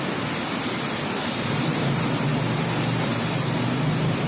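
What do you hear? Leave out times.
Steady rain falling on a city street during a thunderstorm.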